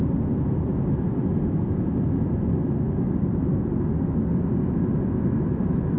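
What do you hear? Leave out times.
Steady cabin roar inside a Boeing 737 MAX 8 in flight: the low rush of its CFM LEAP-1B engines and airflow over the fuselage, with a faint steady hum on top.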